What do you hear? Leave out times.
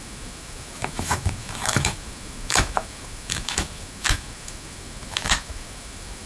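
A honeycomb wax sheet being pressed and peeled by hand.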